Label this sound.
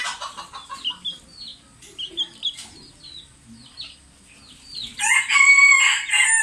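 rooster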